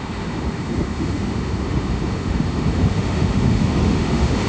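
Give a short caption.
Ocean surf breaking and washing up the beach, with wind buffeting the microphone.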